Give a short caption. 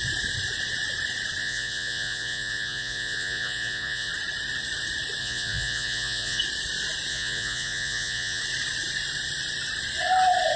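Heavy rain falling with a steady hiss, while vehicles pass on the wet road.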